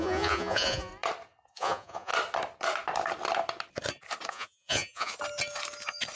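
Pieces of white wax candle dropped one after another into a stainless steel pot, a quick irregular run of knocks and clinks against the metal.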